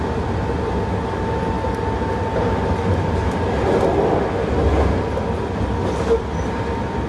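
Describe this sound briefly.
Hankyu 8000 series electric train running, heard from inside the car: a steady whine from its Toshiba GTO-VVVF traction inverter and motors over the rumble of wheels on rail.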